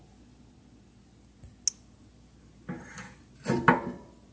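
Two short puffs of breath blown onto the glowing embers of a dying wood-stove fire, the second louder, after a single faint click about two seconds in; otherwise near silence.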